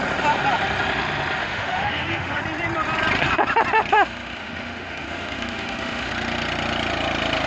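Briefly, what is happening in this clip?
Massey Ferguson tractor's diesel engine running steadily while the tractor is stuck in soft sandy ground.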